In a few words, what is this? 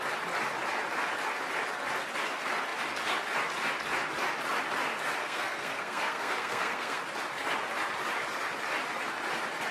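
applause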